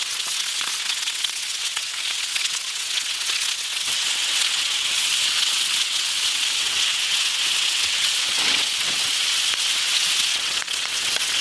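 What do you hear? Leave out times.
Breakfast of sausages, bacon and mushrooms frying in two pans over campfire embers: a steady sizzle with scattered pops and spits of fat.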